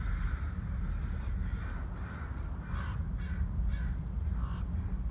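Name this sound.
crow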